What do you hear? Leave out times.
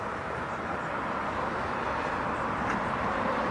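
Steady outdoor background noise with a low vehicle rumble, without distinct events.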